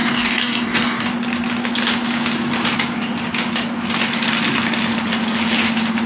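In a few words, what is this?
plastic wrapper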